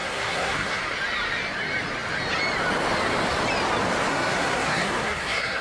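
Sea surf: waves breaking and washing, swelling in and then fading down, with a few short bird calls over it.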